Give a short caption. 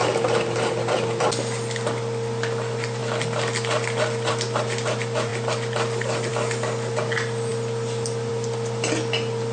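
Small metallic clicks and taps of screws and sliding mounting brackets being worked by hand while fastening a CPU liquid cooler's pump block, over a steady low electrical hum.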